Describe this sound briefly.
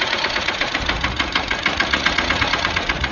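Mini tractor's diesel engine running as it drives through soft dirt, a fast, even chug.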